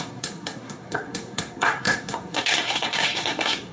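Metal spoon clicking and scraping against a mixing bowl while sauce is mixed: scattered taps at first, then quick, steady stirring strokes through the second half.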